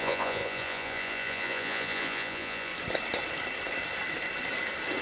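Thick cream-and-cheese sauce simmering quietly in a pan over the lowest flame, with a couple of faint soft taps as handfuls of cooked pasta drop in.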